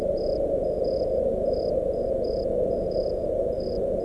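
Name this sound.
cricket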